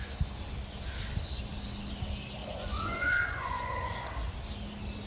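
Small birds chirping in quick short notes throughout, with one longer wavering call rising and falling about two and a half seconds in.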